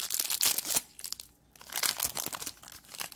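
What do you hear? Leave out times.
Foil wrapper of a Panini Prizm basketball card pack being torn open and crinkled by hand, in irregular bursts of crackling.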